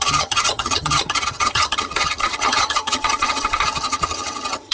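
Drawknife shaving a wooden hatchet handle: a rapid run of short scraping strokes of the blade on the wood, with a louder scrape near the end.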